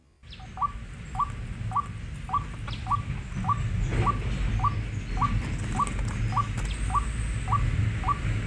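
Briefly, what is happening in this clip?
White-breasted waterhen calls.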